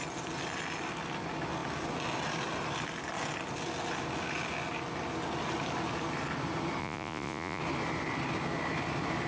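A hydraulic screw-type stump drill boring down into a tree stump, with the carrier machine's engine and hydraulic drive running steadily. A few sharper cracks of wood come about three and four and a half seconds in.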